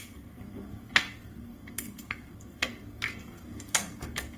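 A plastic bottle of cooking oil handled over a mixing bowl: a run of about seven sharp, irregular plastic clicks and taps, the loudest about a second in.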